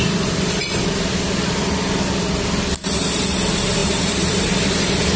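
Steady low machine hum; about two and a half seconds in, the TIG arc strikes on the stainless steel pipe joint and a steady high-pitched whine of the running arc sits over the hum.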